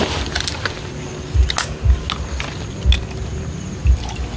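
Plastic water bottle being handled and its cap twisted off: a few sharp plastic clicks and crackles, the loudest a little under two seconds in, with soft low bumps against the table.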